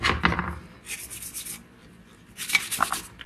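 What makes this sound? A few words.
toothbrush scrubbing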